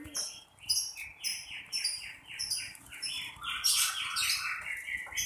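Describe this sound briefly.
Small birds chirping in quick runs of notes that step downward, again and again, with bursts of crinkling from thin wrapping paper handled by hand.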